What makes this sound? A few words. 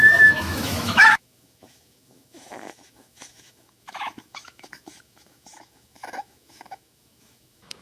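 dog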